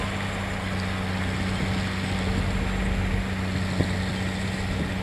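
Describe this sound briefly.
John Deere four-wheel-drive tractor's diesel engine running steadily under load as it pulls away with a freshly loaded manure tanker, with wind on the microphone.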